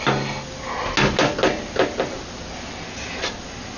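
A quick run of about five sharp clicks and knocks a little over a second in, then one softer tap near the end: a flashlight being handled and set down against plastic blister-packed lights on a tabletop.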